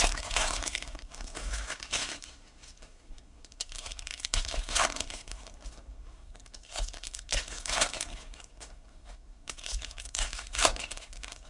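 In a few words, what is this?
card pack wrapper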